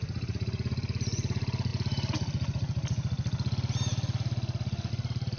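An engine idling with a fast, even throb, a little louder in the middle.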